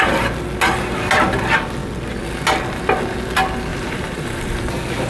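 Metal spatula scraping and tapping against a roasting pan on a gas grill, stirring vegetables and tomato paste as the sherry deglaze reduces, with a sizzle underneath. There are about seven scrapes and taps at uneven intervals.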